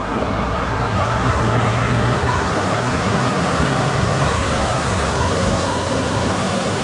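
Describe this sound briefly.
Heavy dump trucks driving past, with engine rumble and tyre noise mixed into steady traffic noise.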